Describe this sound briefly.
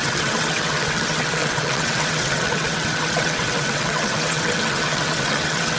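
Steady rush like running water, with a low steady hum beneath it, unchanging throughout.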